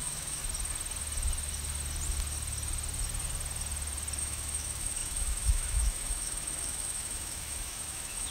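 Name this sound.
insects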